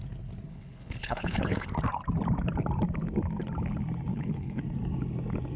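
A splash about half a second in as the camera goes into the sea. Then muffled underwater bubbling and gurgling.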